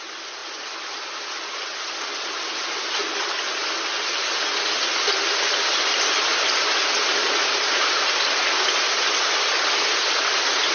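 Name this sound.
rain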